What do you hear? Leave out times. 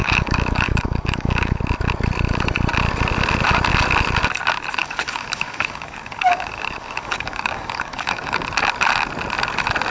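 Ride noise picked up by a camera mounted on a cyclocross bike on rough grass.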